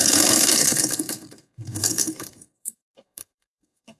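Tailoring sewing machine stitching fast through towel cloth in a plain straight stitch. It stops about one and a half seconds in, runs again briefly, then gives way to a few faint ticks.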